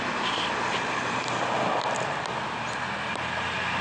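Steady hum of road traffic, cars passing on a road, with a few sharp clicks from about two seconds in.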